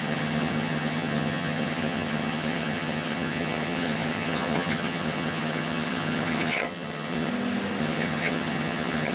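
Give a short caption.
Small clicks and clinks of a Phillips screwdriver and tiny screws being worked into an IAME KA100 reed cage, a handful spread out over a steady low hum.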